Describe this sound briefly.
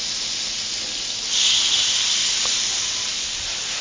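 Raw chicken slices sizzling on a hot ridged grill plate, a steady hiss that swells a few times as more pieces are laid down.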